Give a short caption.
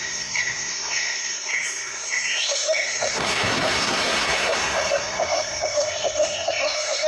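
Wild birds singing and calling.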